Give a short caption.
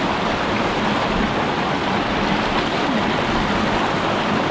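Small icy mountain stream babbling over rocks and little cascades: a steady rush of water.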